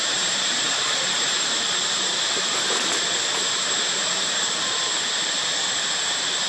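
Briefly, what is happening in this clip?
A steady chorus of insects, a constant high-pitched hiss and drone that does not change.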